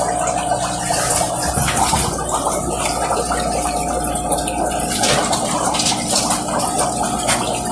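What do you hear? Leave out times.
Aquarium water bubbling and trickling over a steady hum.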